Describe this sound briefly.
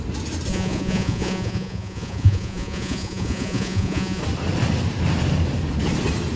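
Loaded freight cars rolling past: a steady, loud rumble of steel wheels on rail, with clacking over the rail joints.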